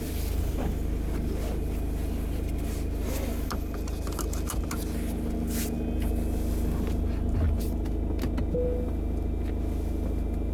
Soundscapes > Other
A short recording of the interior of a Citreon Berlingo van starting up, seat belt being put on and slowly moving off.
belt, driving, engine, interior, recording, seat, start, van